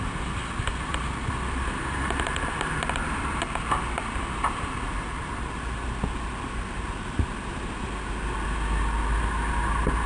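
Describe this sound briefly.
Street traffic ambience with a few sharp clicks.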